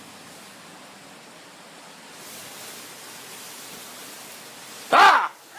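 Steady background hiss. About four and a half seconds in, a single short, loud, high-pitched squeal that rises and then falls in pitch, from a child.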